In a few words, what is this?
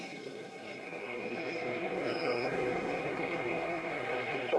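RC truck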